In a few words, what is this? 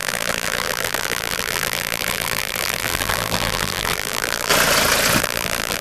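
diesel engine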